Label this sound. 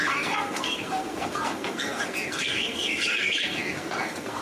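budgie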